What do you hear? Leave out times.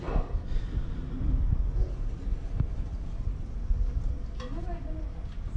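A moving elevator car: a steady low rumble inside the steel cabin, with faint, muffled voices.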